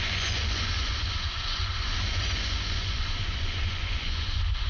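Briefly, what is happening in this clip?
Wind buffeting the microphone over the steady hiss of skis sliding on snow.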